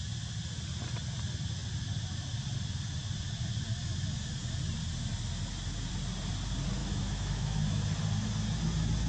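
Steady high-pitched insect chorus hissing, with a low rumble growing louder over the second half.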